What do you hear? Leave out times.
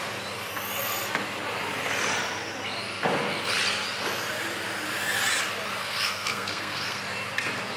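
Electric radio-controlled model cars lapping a carpet track in a hall. Their motors whine, rising and falling as they pass, over a constant tyre hiss, with a few sharp knocks from cars striking the track boards.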